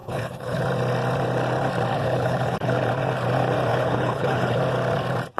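Scroll saw running steadily, its reciprocating blade sawing through a walnut segmented-bowl blank, with a constant low motor hum under the cutting noise. It cuts off abruptly near the end.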